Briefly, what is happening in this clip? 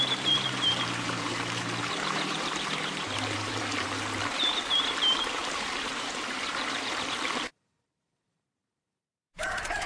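A thin stream of water pouring and trickling steadily into a small plastic tub already holding water.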